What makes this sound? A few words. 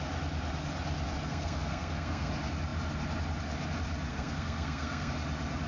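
diesel locomotive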